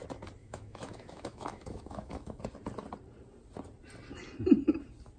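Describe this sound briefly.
A puppy scratching and digging at a plush dog bed and its floor liner: a run of quick scratchy patters and rustles.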